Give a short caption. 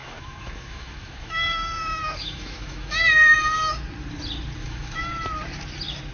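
A cat meowing repeatedly: about five short, fairly level-pitched meows, with a fainter falling call between the last two.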